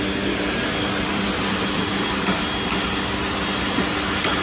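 A steady mechanical hum and hiss from a running machine, with a few faint clicks.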